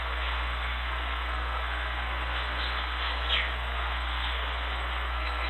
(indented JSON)
{
  "title": "Santa Marta (Distrito Turístico Cultural E Histórico), Magdalena, Colombia - Mirando la avenida escuchando el Mar",
  "date": "2011-03-17 10:05:00",
  "description": "Soundscape de cuando vivía en Santa MArta",
  "latitude": "11.17",
  "longitude": "-74.23",
  "altitude": "2",
  "timezone": "America/Bogota"
}